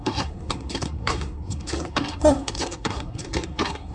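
Hand fluid pump on a gear oil bottle being worked to fill a rear differential, giving a run of irregular clicks about two to three a second.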